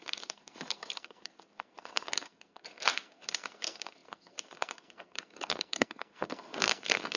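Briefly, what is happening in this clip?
Plastic crinkling in irregular bursts: a thin plastic food-prep glove and a plastic zip-top bag being handled as raw seasoned chicken wings are moved from the bowl into the bag.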